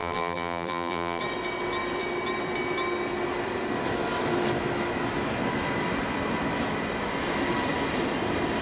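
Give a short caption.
A cellulose freight train's wagons rolling past on steady wheel and rail noise.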